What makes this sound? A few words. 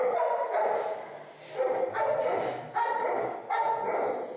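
dog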